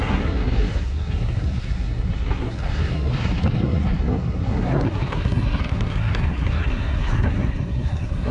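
Wind buffeting the microphone of a camera riding on a mountain bike during a fast trail descent, a heavy steady rumble, with irregular rattles and knocks from the bike over the rough ground.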